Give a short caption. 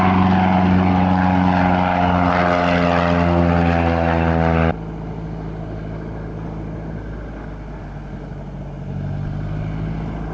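Single-engine floatplane's piston engine and propeller running steadily.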